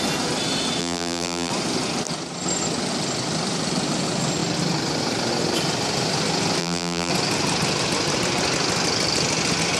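Street traffic noise: motor vehicle engines running and idling, a steady dense din that briefly drops about two seconds in.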